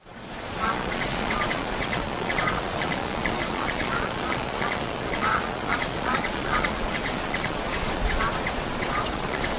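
Ducks quacking in quick, repeated short calls over the steady rush of a waterfall. The sound fades in just after the start.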